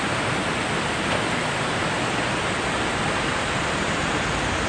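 Steady rushing of a mountain stream.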